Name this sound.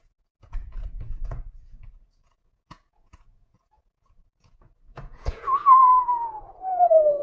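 whistling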